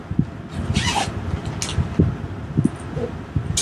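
Handling noise from packing a soft carry-on suitcase: scattered light knocks and bumps, with short rustles about a second in and near the end.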